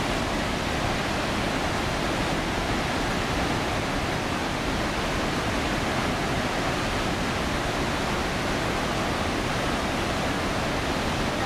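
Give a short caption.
Iguazu Falls: a loud, steady rush of water pouring over the falls, with no change in level.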